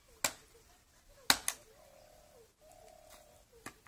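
A dove cooing: two low, steady held notes a little under a second each, with four sharp clicks around them, the loudest about one and a half seconds in.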